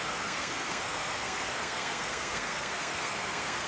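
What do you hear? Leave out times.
Steady, even background hiss with no machine tones or knocks.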